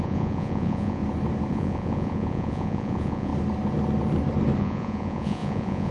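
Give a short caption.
Cummins ISL9 diesel engine of a 2011 NABI 40-foot transit bus, heard on board, running steadily.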